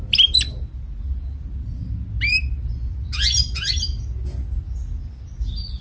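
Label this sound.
goldfinch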